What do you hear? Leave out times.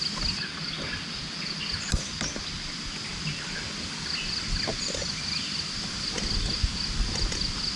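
Insects chirping steadily outdoors in a high, pulsing tone.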